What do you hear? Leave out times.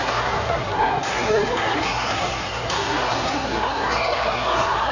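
Badminton rackets striking a shuttlecock in a doubles rally, sharp hits at irregular intervals, with voices, in a large echoing hall.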